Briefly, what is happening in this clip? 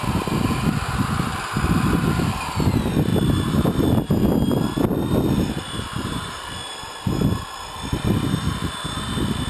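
Corded electric rotary polisher running with a foam pad buffing a boat's painted hull: a steady motor whine that wavers slightly in pitch as the pad is pressed and moved.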